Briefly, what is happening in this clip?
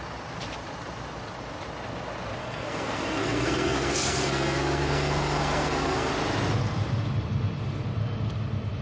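Single-decker bus at a stop.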